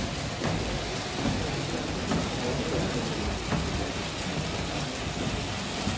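Wooden rope-winding capstan being pushed round by its push-bar: a steady rumbling noise with a few irregular knocks.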